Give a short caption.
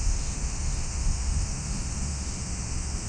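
Steady hiss with a low rumble underneath and no distinct events.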